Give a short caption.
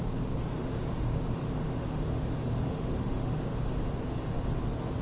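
Steady low hum with hiss, unchanging throughout, with a few very faint ticks.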